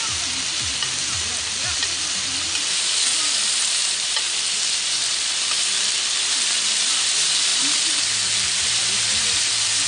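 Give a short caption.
Pork belly sizzling and frying on a hot griddle pan.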